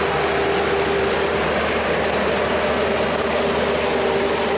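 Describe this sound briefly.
Claas Jaguar 970 self-propelled forage harvester chopping standing corn for silage and blowing it into a wagon alongside, with the towing tractor's engine in the mix: a steady loud machine drone with a held whine.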